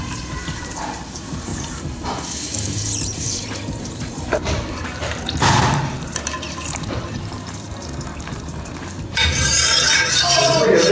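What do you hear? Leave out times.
Cookware sounds.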